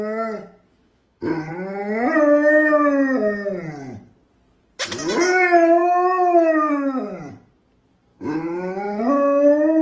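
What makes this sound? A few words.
dog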